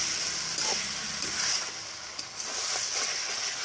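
Chicken masala sizzling in a kadai as it is stirred, the spatula scraping the bottom where the masala is sticking, with a few short clicks.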